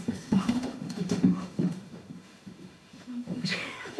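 Two puppies play-fighting: short dog vocal sounds come in irregular bursts, with scuffling on the hard floor. There is a brief quieter stretch about two-thirds of the way through.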